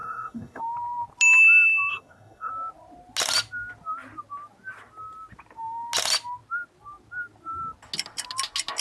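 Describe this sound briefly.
A person whistling a wandering tune of short notes while handling materials, with a few sharp knocks.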